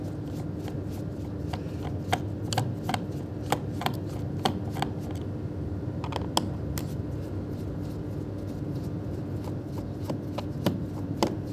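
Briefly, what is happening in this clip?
Irregular clicking of keys being typed on a Lenovo V14 G2 laptop's keyboard, in uneven runs with short gaps, over a steady low hum.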